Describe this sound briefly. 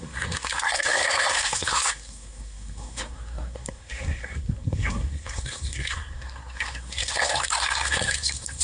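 Hands swishing leafy greens around in a metal basin of water, with water dripping and trickling as handfuls are lifted out.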